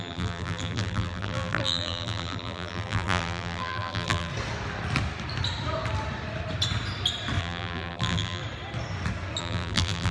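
Indoor basketball game in a large, echoing gym: the ball bouncing and thudding, sneakers squeaking in short high chirps on the hardwood court, and players' voices calling out.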